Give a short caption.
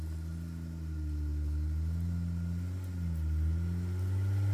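Jeep Gladiator Rubicon's engine pulling at low revs on an off-road trail, its pitch sagging and climbing back as the throttle changes.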